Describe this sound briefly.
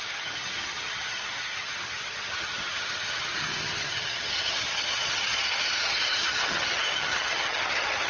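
Battery-powered Plarail toy train running on plastic track.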